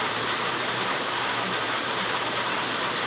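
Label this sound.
paint mixer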